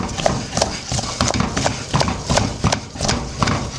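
Wooden spoon beating thick, elastic cheese curd paste in a metal pot, knocking against the pot about three times a second with a wet slapping of the paste between strokes. This is the vigorous mixing that works baking soda into homemade cașcaval to aerate it.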